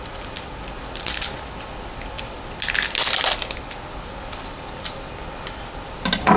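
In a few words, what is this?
plastic seal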